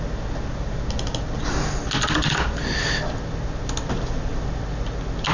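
Computer keyboard keys tapped in a few short clusters of clicks, over a steady low hum.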